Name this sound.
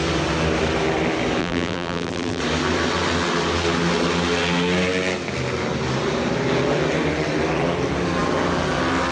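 speedway motorcycle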